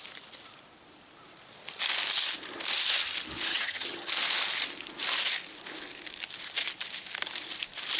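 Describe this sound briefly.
Flathead screwdriver and fingers scraping and prying through dry soil and leaf litter, digging out a ginseng root.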